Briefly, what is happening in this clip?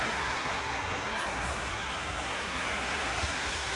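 Road traffic: cars and vans driving past close by, a steady rush of engine and tyre noise.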